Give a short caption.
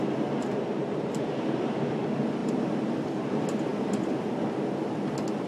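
The St. Louis Gateway Arch tram capsule climbing its track.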